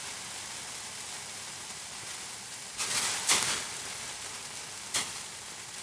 steam long
Recording of water poured on stove. Sustained steam. Recorded mono with a Neumann KM84.
stove, white-noise, sauna, noise, Steam